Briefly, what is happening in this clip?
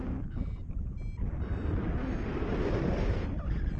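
Wind rushing over the camera microphone in paraglider flight, surging in gusts.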